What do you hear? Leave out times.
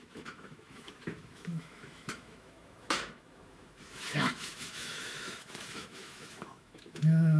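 Painting gear being cleared from a wooden worktable: scattered knocks and clicks of a palette, bulldog clips and brushes being picked up and put down.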